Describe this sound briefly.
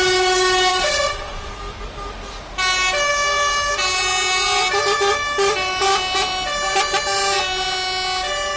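Truck air horns sounding loudly in long held notes that step up and down in pitch like a tune, with short breaks, over the low rumble of passing diesel trucks.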